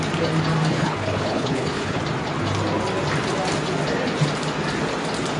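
Continuous crackling patter, like rain, with a low hum in patches and a man's voice faintly at the microphone.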